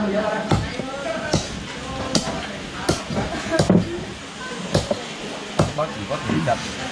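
A cleaver chopping crispy-skinned roast pork on a chopping board: about eight sharp, separate chops, roughly one a second, with two in quick succession around the middle.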